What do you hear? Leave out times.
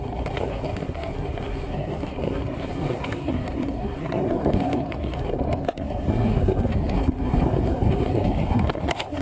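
Mountain bike riding noise on a handlebar-mounted action camera.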